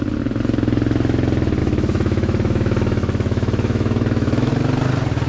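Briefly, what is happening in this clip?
Snow bike engine idling steadily.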